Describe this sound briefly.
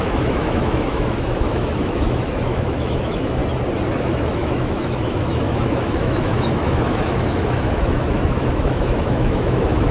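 Outdoor ambience.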